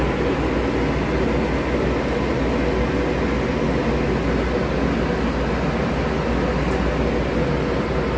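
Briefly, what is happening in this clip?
Steady background hiss with a low hum, like a running fan or air conditioner, unchanging throughout.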